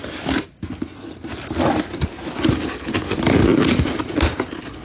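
Cardboard shipping box being pulled open by hand: flaps tearing and rustling, with two sharp snaps about four seconds in.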